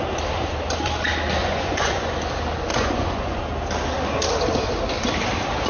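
Badminton rackets striking a shuttlecock in a doubles rally: five sharp hits about a second apart, over the steady hubbub of a busy hall with other games.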